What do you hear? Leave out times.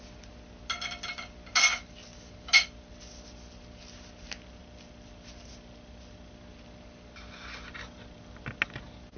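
Metal parts handled by hand: irregular clinks, knocks and scraping, over a faint steady hum.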